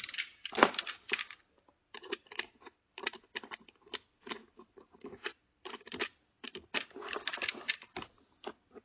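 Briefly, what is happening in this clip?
Irregular light clicks and short scrapes of a small tool working at a small ball bearing, picking out a particle of debris.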